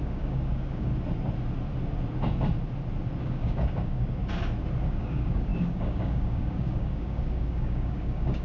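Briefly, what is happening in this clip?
Electric train running along the track, heard from inside at the front window.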